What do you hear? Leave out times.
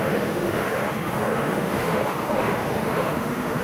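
Hand-held gas torch flame running with a steady hiss that wavers in tone.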